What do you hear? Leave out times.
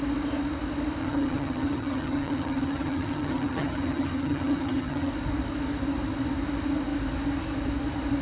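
Steady hum of a large swarm of light-show drones overhead, the many propellers blending into one continuous low drone.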